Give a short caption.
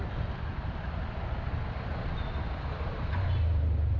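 Jeepney engine running through city traffic with road noise.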